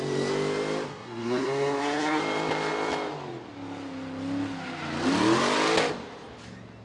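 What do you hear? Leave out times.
A drift car's engine revving hard, its pitch climbing and dropping over and over as the throttle is worked through a drift run. Under it runs the noise of the spinning, smoking rear tyres.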